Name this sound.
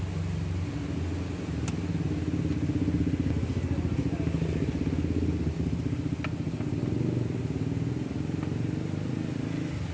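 vehicle engine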